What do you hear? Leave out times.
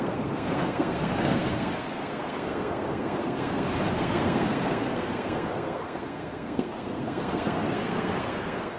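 Sea waves breaking and washing against a shore of large boulders.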